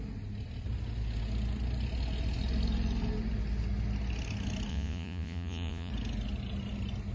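The diesel engine of heavy earthmoving machinery runs hard under load, swelling louder around two to three seconds in.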